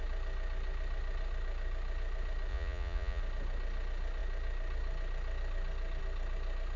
On the street. The sound of a tractor passing by and vanishing in the silence of the village. Then a post car arrives and stands with running engine while the postman empties the mail. Finally the car drives away.
Hupperdange, Traktor und Postauto
Auf der Straße. Das Geräusch von einem Traktor, der vorbeifährt und in der Stille des Tals verschwindet. Dann kommt ein Postauto und bleibt mit laufendem Motor stehen, während der Postbote den Briefkasten leert. Schließlich fährt das Auto davon.
Hupperdange, tracteur et camionnette des postes
Sur la route. Le bruit d’un tracteur qui passe et disparait dans le silence du village. Puis une camionnette des postes arrive et s’arrête moteur allumé pendant que le facteur vide la boite aux lettres. Enfin, la camionnette redémarre.
Hupperdange, Luxembourg, 13 September 2011